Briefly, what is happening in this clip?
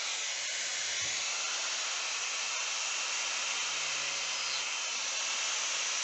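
Electric angle grinder with a thin cutting disc running steadily while cutting into a cast garden-ornament heron piece.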